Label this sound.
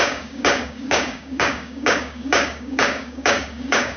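jump rope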